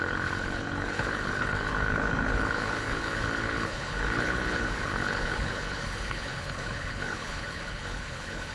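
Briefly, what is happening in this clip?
Motorcycle engine accelerating.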